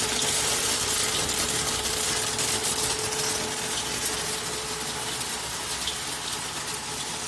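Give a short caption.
Koyue belt color sorter running: a steady mechanical hum with a constant tone under a dense hiss and rapid crackle of its air-jet ejectors firing and kernels pattering off the belt.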